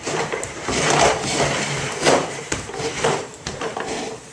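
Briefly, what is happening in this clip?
Plastic ride-on push toy being pushed and knocked about on a hardwood floor, its wheels and body clattering and bumping in irregular bursts.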